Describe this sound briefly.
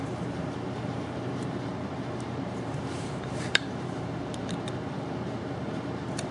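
Scattered light clicks and taps as a CPU water cooler's mounting bracket is handled and fitted around the socket.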